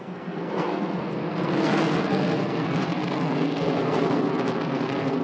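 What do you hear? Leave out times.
Fixed-wing aircraft flying over.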